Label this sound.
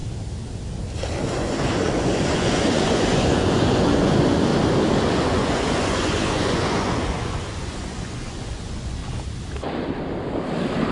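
ocean surf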